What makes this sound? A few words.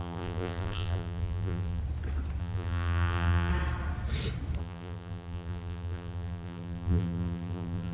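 farm animal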